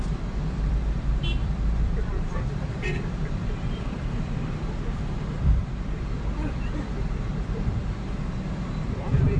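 Engine and road rumble of a moving bus heard from inside the cabin, with a single knock about halfway through and a louder surge for about a second near the end.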